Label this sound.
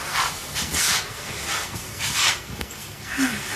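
footsteps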